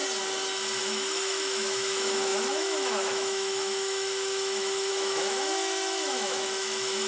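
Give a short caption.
Hobby CNC machine (OpenBuilds C-Beam) engraving cardboard: the rotary-tool spindle runs with a steady whine.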